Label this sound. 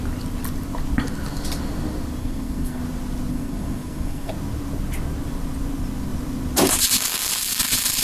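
MIG welder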